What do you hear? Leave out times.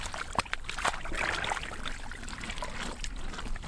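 Muddy water sloshing and splashing, with many irregular splashes, as someone works through shallow mud and water catching fish.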